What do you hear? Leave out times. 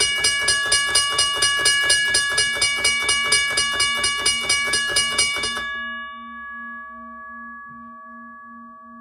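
WABCO BA-10 motor-driven railway crossing bell ringing.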